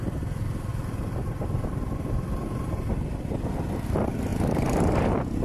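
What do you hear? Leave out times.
Motorcycle riding along a rough road.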